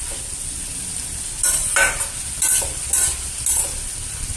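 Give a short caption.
Flat metal spatula scraping and knocking against a stainless steel pan as shredded red cabbage is stirred, about ten short sharp scrapes in irregular groups. Under them runs a faint steady hiss of the cabbage frying.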